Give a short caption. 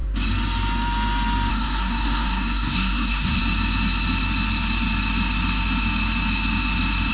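LEGO Technic electric motors driving the steering gear train of a multi-axle model carrier: a steady whine with gear chatter.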